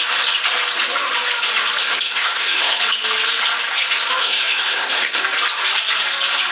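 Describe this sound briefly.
Kitchen tap running steadily into a sink as cooked buckwheat noodles are rinsed under it in cold water and rubbed by hand to wash off the starch.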